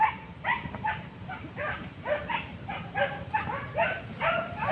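Hunting dogs, beagles among them, yelping and baying in quick, overlapping calls, two to three a second, as they give voice on a wild boar.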